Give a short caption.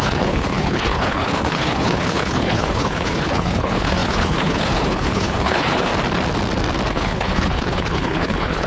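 Racing go-kart engine heard onboard at speed.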